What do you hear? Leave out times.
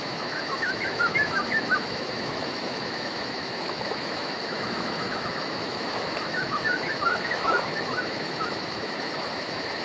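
A steady chorus of insects.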